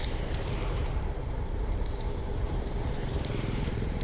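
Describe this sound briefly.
Wind rushing over a GoPro Hero10's microphone as a mountain bike is ridden along a road, a loud steady noise, with road noise and passing motor traffic.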